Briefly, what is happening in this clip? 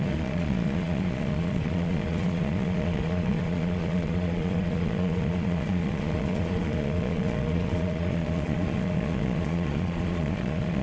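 Steady cabin drone inside an Embraer E170 taxiing with its GE CF34 turbofans at idle thrust: an even rumble with a constant low hum and a couple of fainter higher tones.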